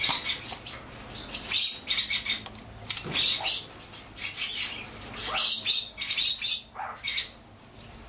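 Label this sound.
crow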